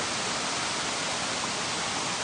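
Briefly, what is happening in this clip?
Waterfalls rushing: steady falling water with no other sound.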